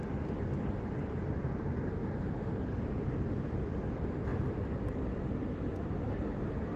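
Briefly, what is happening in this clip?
An R160A subway car running steadily along elevated track, heard from inside the car: an even rumble of wheels on rail with a few faint ticks.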